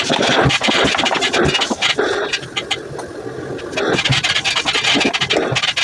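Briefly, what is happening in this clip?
Steam iron sliding over a cotton sweater on an ironing board, with the rustle and scrape of the fabric being smoothed by hand.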